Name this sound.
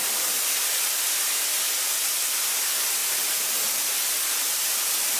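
water spray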